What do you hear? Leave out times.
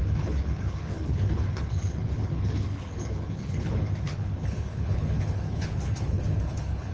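Steady low rumble of a moving passenger train, heard from inside the carriage as the wheels run along the rails.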